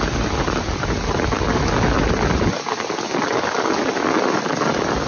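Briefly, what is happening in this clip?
Heavy downpour: a loud, dense, steady hiss of rain hitting the ground and surrounding surfaces.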